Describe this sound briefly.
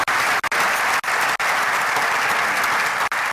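Audience applauding, a dense, steady clapping, with the sound cutting out briefly many times.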